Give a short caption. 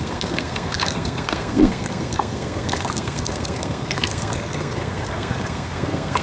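Water sloshing and lapping close to the microphone around a wading angler.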